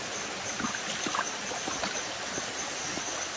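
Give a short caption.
Night insects give a steady, high-pitched chirring over the running water of a rocky stream, with scattered faint clicks.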